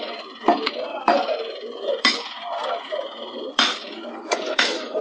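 Meat cleavers chopping beef on wooden log chopping blocks: about eight sharp, uneven chops, coming one or two a second from more than one butcher.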